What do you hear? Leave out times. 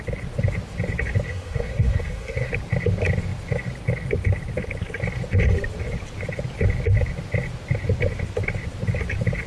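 Choppy lake water slapping and sloshing against a fishing kayak's hull, with irregular hollow thumps and knocks and a low rumble.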